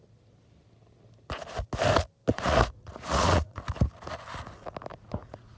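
Handling noise on a phone's microphone: after a quiet start, clothing or fingers rub and scrape directly over the mic from about one and a half seconds in, in a run of loud rustling scrapes and knocks as the phone is moved.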